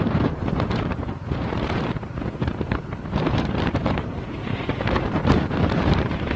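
Wind buffeting the microphone in a loud, uneven rumble, over motorbikes running along a road.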